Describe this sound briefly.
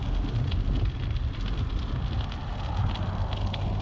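Bicycle tyres crackling over a gritty, snow-dusted concrete sidewalk, with wind rumbling on the camera microphone.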